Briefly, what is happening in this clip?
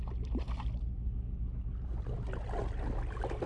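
Water sloshing and splashing in irregular spells, over a low steady rumble of wind on the microphone.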